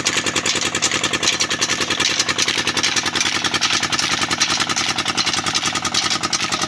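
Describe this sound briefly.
Old diesel engine running steadily just after being started, with a rapid even beat, turning the flat belts and pulleys of a wood-cutting machine.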